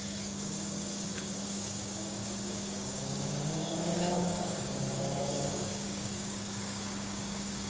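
Steady hiss from overcharged D-cell batteries venting as they heat, over a steady low mains hum. About halfway through, a faint wavering whistle rises and falls.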